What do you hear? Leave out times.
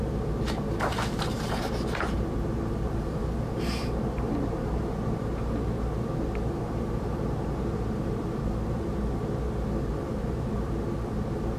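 Steady room hum at several fixed pitches, with a few brief rustles and clicks from a vinyl record's sleeves being handled.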